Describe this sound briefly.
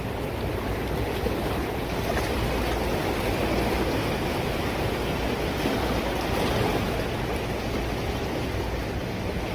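Fast-flowing river water rushing steadily.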